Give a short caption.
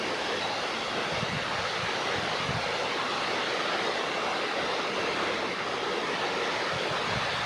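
Freight train of container wagons rolling past.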